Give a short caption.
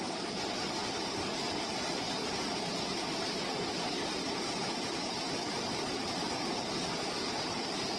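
Stream water rushing and splashing over rocks in a shallow mountain brook, a steady wash of noise without a break.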